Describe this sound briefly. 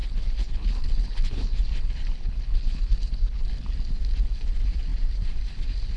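Steady low wind rumble buffeting the microphone of a bicycle-mounted camera, mixed with the noise of bicycle tyres rolling over a snow-covered path.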